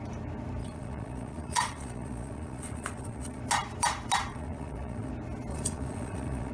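Sharp metal-on-metal clinks of an intake valve being dropped and tapped against its freshly ground seat in the Allis-Chalmers WD45 cylinder head to check the seat contact. One clink, then a quick run of three about two seconds later, then a lighter one, over a steady low hum.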